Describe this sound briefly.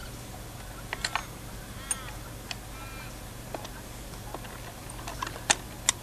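Fence-strainer ratchet clicking as it is worked to tension a Horserail rail on its spooler: scattered clicks.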